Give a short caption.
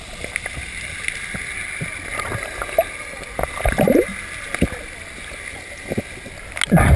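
Underwater sound heard through a GoPro housing: a low, muffled water hush with scattered faint clicks and a few short swooping sounds.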